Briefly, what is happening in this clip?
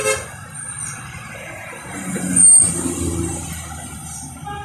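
Road traffic rumbling.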